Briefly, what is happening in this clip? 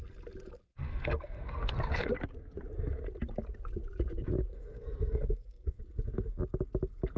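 Muffled underwater sound around freedivers: a steady low water rumble with bubbling and gurgling and many scattered clicks and crackles.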